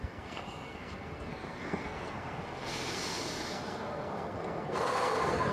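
A man breathing close to the microphone: a hissing breath out about two and a half seconds in, then a loud, sudden snort about four and a half seconds in that fades over a second.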